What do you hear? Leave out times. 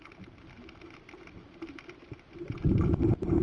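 Scuba diver's exhaled breath bubbling out of the regulator, heard underwater.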